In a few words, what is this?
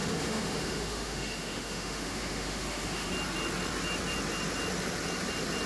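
V8 engine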